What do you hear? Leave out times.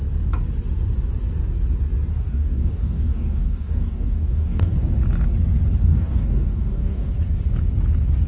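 Steady low rumble of a vehicle driving on the road.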